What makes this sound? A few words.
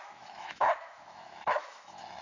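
dog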